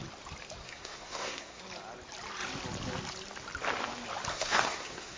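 Small waves lapping and splashing against a pebble lakeshore in irregular bursts, louder about four seconds in.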